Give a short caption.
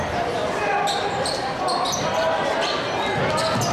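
Basketball dribbled and bounced on a hardwood gym floor, with short sharp strikes through a steady hum of spectator chatter, echoing in a large gymnasium.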